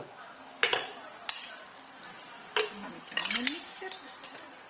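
A spoon knocking and scraping against a glass bowl and a plastic chopper beaker as soft cooked grass peas are scooped from one to the other. There are a few sharp single clinks, then a quick run of taps about three and a half seconds in.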